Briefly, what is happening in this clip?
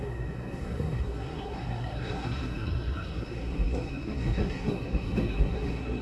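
R142 subway train pulling out of the station.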